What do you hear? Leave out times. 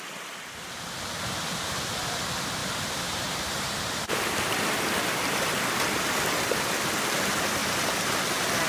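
Mountain creek rushing down a rocky cascade.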